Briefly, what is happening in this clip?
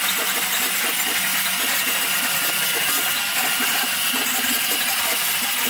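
A 3D printer running.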